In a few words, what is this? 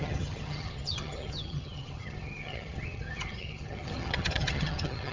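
birds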